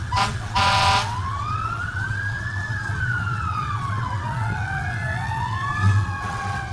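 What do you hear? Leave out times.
Emergency vehicle sirens wailing up and down.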